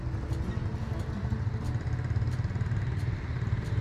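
Low, steady rumble of a road vehicle's engine running, with faint regular ticks above it.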